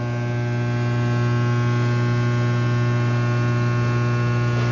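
Steady electrical mains hum from powered equipment: a strong low tone with a stack of higher overtones, swelling slightly over the first second or so and then holding even.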